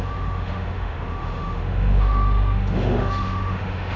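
Reversing alarm on a large vehicle beeping about once a second, each beep about half a second long and one steady pitch. A diesel engine's low rumble runs underneath and swells about two seconds in.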